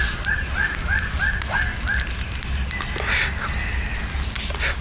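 A bird calling a rapid run of about nine short, identical notes, roughly three a second, that stops a little over two seconds in; a few faint clicks follow.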